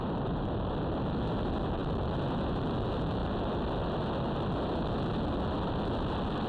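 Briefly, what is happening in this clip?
Drone motors and propellers buzzing steadily, recorded close by the drone's own onboard camera.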